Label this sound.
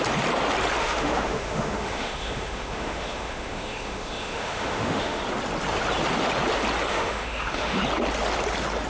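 rushing noise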